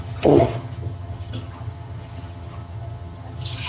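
Milk poured into the stainless-steel jug of a Monsieur Cuisine Connect kitchen machine, a hissing splash that starts near the end. Before it comes a single sharp knock about half a second in, and a steady low hum runs underneath.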